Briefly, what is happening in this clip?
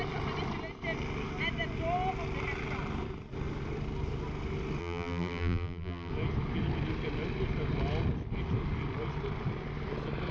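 Helicopters flying low at close range: steady turbine and rotor noise.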